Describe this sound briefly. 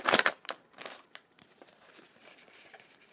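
Foil Magic.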